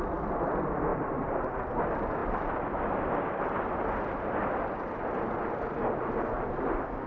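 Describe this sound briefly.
Jet noise from B-1B Lancer bombers passing overhead, their General Electric F101 afterburning turbofans producing a loud, steady rushing rumble.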